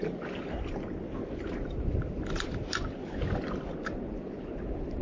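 Steady wind and sea noise around a small open boat, with a few light clicks near the middle.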